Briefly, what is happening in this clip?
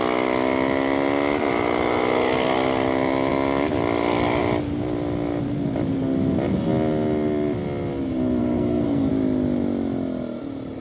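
KTM RC250's single-cylinder engine running under load on the move.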